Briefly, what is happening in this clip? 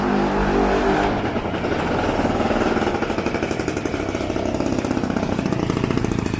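A motor vehicle engine passing close by.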